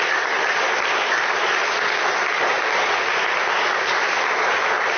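Congregation applauding, a dense, steady clapping.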